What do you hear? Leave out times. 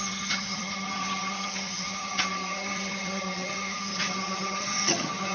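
Electric concrete pump running with a steady motor hum, while concrete is delivered through the hose.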